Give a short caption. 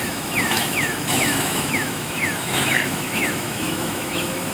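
A steady hiss of water spray from a running lawn sprinkler.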